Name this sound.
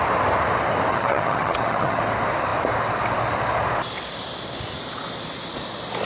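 insects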